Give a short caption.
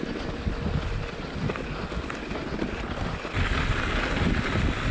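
Downhill mountain bike descending a rough trail.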